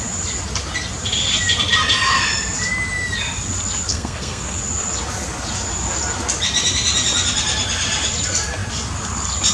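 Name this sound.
animal calls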